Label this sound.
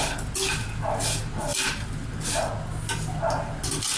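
pan stirring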